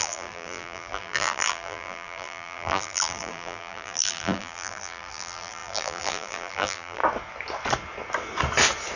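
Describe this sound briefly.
Close-miked wet chewing and lip-smacking of a person eating stewed pork ribs and rice by hand, with irregular sharp smacks and clicks throughout.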